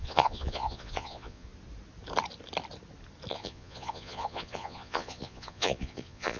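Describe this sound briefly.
A dog lapping water from a clear plastic container: a run of short, wet, irregularly spaced clicks and splashes.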